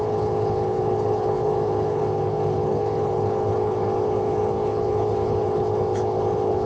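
A motor running steadily at constant speed, a level hum of several held tones.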